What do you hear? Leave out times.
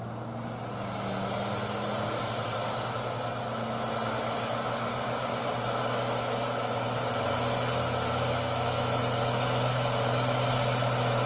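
Heavy diesel engines of loaded dump trucks labouring up a steep grade, a steady low drone.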